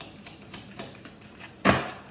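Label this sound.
playing cards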